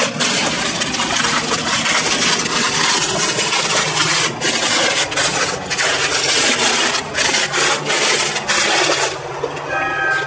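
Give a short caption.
Bubble wrap and plastic packaging crinkling and rustling as it is handled and pulled away, with many small crackles.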